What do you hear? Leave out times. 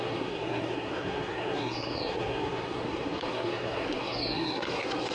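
Steady low hum and hiss of background noise, with two faint, short, falling bird chirps. A few sharp clicks come through.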